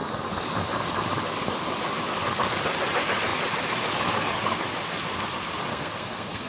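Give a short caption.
Accucraft Edrig live-steam garden-railway locomotive running with a steady hiss of steam, growing louder as it comes closer.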